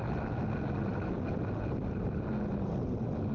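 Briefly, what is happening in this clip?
Aprilia Tuono V4 1100's V4 engine running at a steady road speed under heavy wind rush on the microphone. The engine note holds steady.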